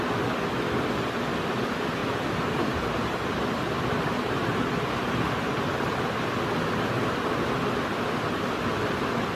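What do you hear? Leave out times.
Steady, even hiss of room noise with no distinct events.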